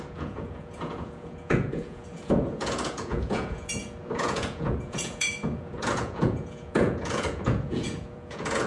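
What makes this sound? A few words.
boat lift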